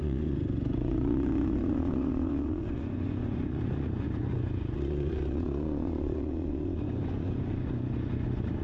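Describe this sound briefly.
GASGAS dirt bike engine running continuously on a rough dirt trail, its pitch rising and falling as the throttle is opened and eased off.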